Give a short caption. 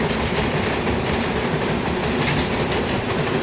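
Container freight train hauled by an EF64 electric locomotive rolling across a bridge.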